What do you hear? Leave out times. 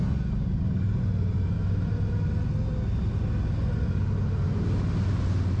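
ATV engine running steadily under way.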